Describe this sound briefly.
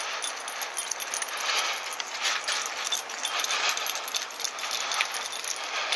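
Bicycle rolling along a wet tarmac lane: a steady hiss of tyres on the wet road with irregular light metallic clinking and rattling from the bike and its dog-springer attachment.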